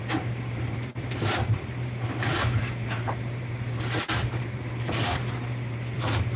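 Chinese cleaver chopping through a bundle of garlic chives on a cutting board: about six crisp chops, roughly one a second.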